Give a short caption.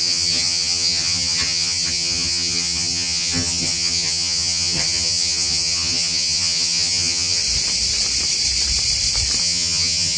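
Cicadas singing in a dense chorus: a steady, high-pitched shrill buzz that grows slowly louder, with a few faint clicks from footsteps.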